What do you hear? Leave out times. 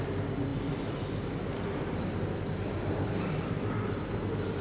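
Sports hall room tone.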